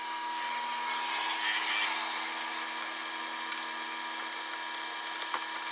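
Wood lathe running steadily with a hum and a thin whine, spinning a wet bowl blank, with a couple of short scraping noises about one and a half seconds in.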